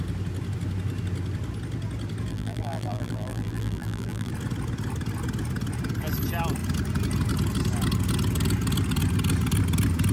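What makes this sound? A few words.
car engines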